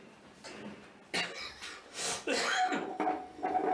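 A man coughing several times, starting suddenly about one and a half seconds in, then clearing his throat.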